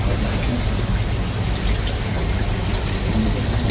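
Aquarium filters and air bubblers running: a steady trickle and bubbling of water over a low, steady hum.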